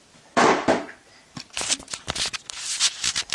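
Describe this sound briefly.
Handling noise from a compact photo camera being picked up and gripped.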